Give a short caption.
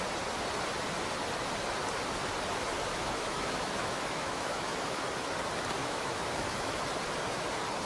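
Heavy rain falling steadily, a dense even hiss.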